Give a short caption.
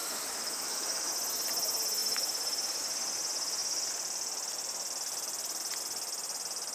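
A steady, high-pitched drone of summer insects in trees and grass.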